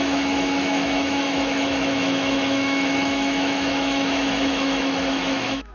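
Electric mixer grinder running at full speed with a steel jar, grinding spice paste: a loud, steady motor whine with a strong steady hum. It stops abruptly near the end.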